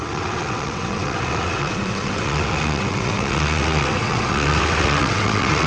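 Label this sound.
truck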